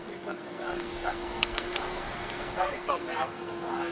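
Airsoft guns firing on the field: three sharp shots in quick succession a little over one and a half seconds in, over distant voices and a steady faint hum.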